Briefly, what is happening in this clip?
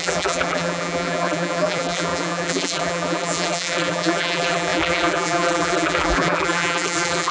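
Protective plastic film being peeled off a new laptop LCD panel and handled: scattered light crackles and ticks.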